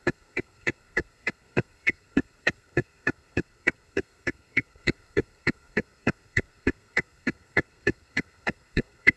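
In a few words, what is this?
ticking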